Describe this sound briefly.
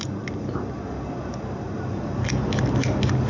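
Multi-size ratchet wrench clicking as its socket head is turned by hand: sharp metallic ratchet clicks in irregular runs.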